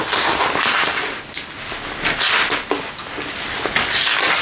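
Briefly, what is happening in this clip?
Pages of a large glossy magazine being turned and handled.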